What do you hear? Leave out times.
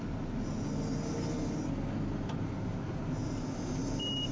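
Case IH Axial-Flow 7088 combine harvester's diesel engine and drivetrain running steadily at road speed, a dense low rumble.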